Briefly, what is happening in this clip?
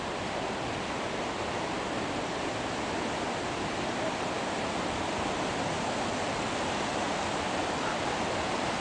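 Waterfall and its rocky stream rushing steadily, a dense, even noise of falling and running water that grows gradually louder as the falls draw nearer.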